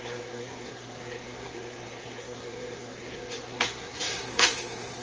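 Steady low electrical mains hum, with a few light clicks and knocks in the second half.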